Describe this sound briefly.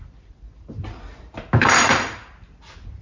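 Metal parts and tools clinking and knocking on a workbench while a coilover is handled.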